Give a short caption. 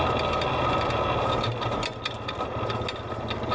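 Off-road vehicle's engine running steadily as it drives slowly along a rough dirt trail, with scattered clicks and rattles.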